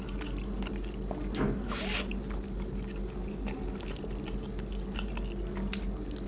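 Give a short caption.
A person chewing and biting food close to the microphone, with wet mouth sounds and scattered short sharp clicks, over a steady low hum.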